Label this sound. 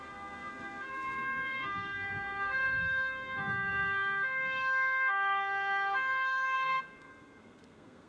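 ambulance siren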